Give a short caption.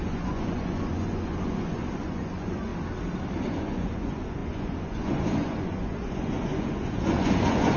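Road traffic passing steadily on a highway.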